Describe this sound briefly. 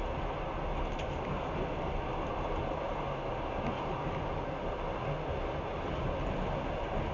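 Passenger train running at speed, a steady low rumble of wheels and carriage heard from inside the coach.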